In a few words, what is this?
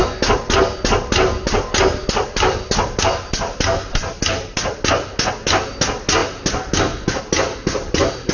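oil pump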